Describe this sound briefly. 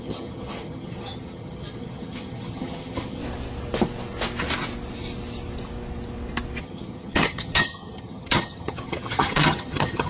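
Metal parts of a Carter WA-1 carburetor clinking and knocking as they are handled and set down while the float and float pan are taken out.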